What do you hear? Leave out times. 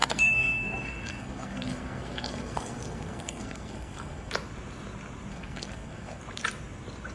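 Close-up chewing and biting of a grilled wild boar meat sandwich in a soft bun, with scattered wet clicks and smacks of the mouth.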